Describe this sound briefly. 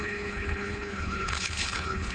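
Race snowmobile engine at full throttle.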